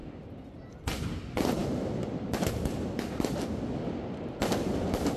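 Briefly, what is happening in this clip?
Aerial fireworks bursting overhead in a steady run.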